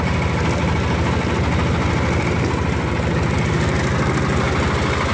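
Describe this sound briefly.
Mitsubishi diesel generator set in a soundproofed canopy, running steadily at constant speed, fairly smooth and not noisy.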